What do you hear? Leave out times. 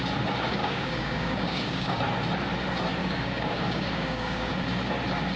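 Kobelco crawler excavator's diesel engine running steadily at close range.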